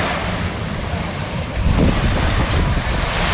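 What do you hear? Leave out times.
Surf washing onto a sandy beach, with wind buffeting the microphone as a low rumble.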